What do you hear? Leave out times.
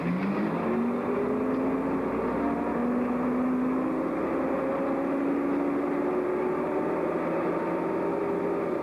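City bus's diesel engine and drivetrain, heard from the driver's cab as the bus pulls away and accelerates.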